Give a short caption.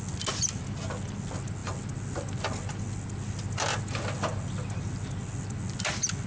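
Staple gun firing staples through chicken wire into a shingled roof.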